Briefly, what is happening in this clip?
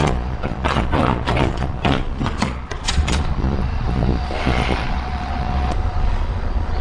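Clanks and knocks from handling a semi-trailer's swing doors and latch gear, over a steady diesel idle of a Volvo semi truck.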